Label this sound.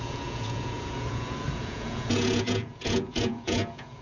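sheet metal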